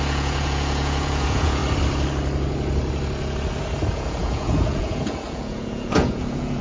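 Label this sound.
excavator engine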